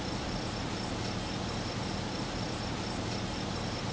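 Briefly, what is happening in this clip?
Insects chirring in a steady high-pitched trill over a low hum: summer field ambience.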